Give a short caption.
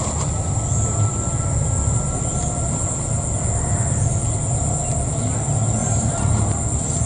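Wild outdoor ambience.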